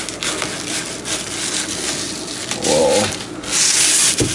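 Fillet knife scraping along the skin of a black sea bass fillet against a cutting board as the fillet is skinned, with small clicks of the blade on the board and a louder scrape near the end.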